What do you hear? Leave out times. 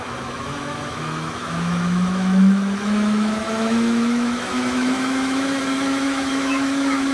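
Vitamix blender motor mixing cake batter. It starts low.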